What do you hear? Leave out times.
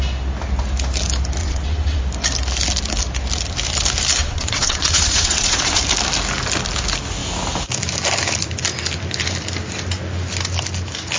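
Paper bag and candy wrappers crinkling and rustling as sweets are packed into a kraft paper treat bag, in irregular crackles.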